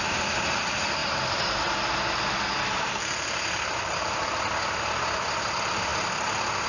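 Flatbed truck's engine idling steadily under a constant hiss.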